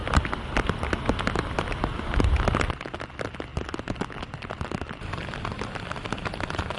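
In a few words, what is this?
rain, siren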